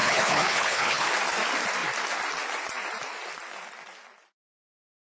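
Audience applauding, dying away steadily before the sound cuts off to silence about four seconds in.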